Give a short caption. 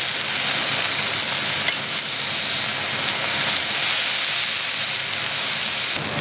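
Clicking and rustling as small shrimp are handled out of a plastic bag over a bowl of cabbage.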